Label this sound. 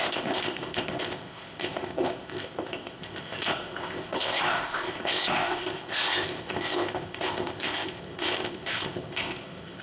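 ratchet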